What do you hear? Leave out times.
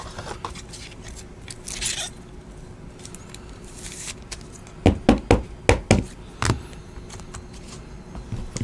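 Trading cards and hard plastic top loaders being handled on a tabletop.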